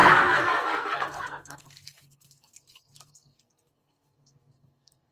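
Metallized plastic snack-cake wrapper crinkling as it is torn open by hand. The rustle is loud at first and dies away within about two seconds.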